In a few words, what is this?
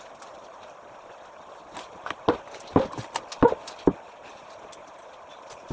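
objects moved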